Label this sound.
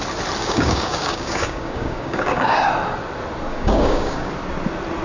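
refrigerator door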